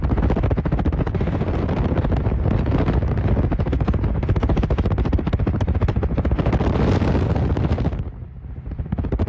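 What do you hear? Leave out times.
Loud, continuous rumble of a lowered Chevrolet square-body pickup's engine and exhaust as it drives alongside at highway speed, mixed with road and wind noise.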